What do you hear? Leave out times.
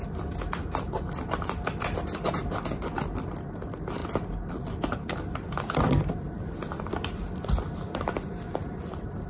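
Foil coffee bag crinkling as it is handled, among light clicks and knocks of glass and tableware being set down on a table.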